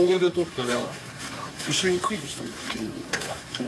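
Indistinct voices of people talking near the bench, with a few sharp clicks between about two and three and a half seconds in.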